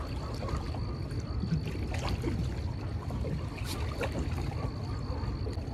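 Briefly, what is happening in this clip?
Water lapping and moving against a small boat on a fast river current, with scattered small knocks.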